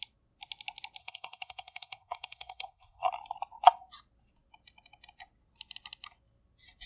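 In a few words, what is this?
computer mouse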